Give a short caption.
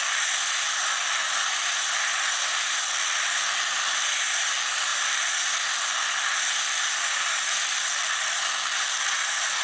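Tractor running steadily while its mounted round-bale wrapper turns a bale of haylage and winds plastic stretch film around it, heard as an even, unbroken mechanical noise.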